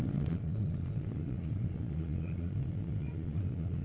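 Steady low rumble of an airliner's cabin during the descent to landing: engine and airflow noise heard from inside the cabin, with a few faint clicks about half a second in.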